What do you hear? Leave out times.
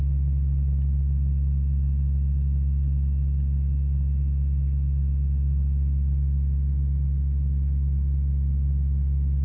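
Steady low drone of an airliner's turboprop engines and propellers heard inside the cabin, with several low humming tones held at a fixed pitch.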